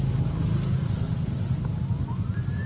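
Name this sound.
engine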